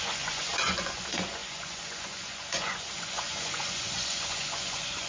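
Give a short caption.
Potato slices deep-frying in hot oil, a steady sizzle, as they are scooped out with a metal slotted ladle. A few sharp clinks of the ladle against the pan and the aluminium colander.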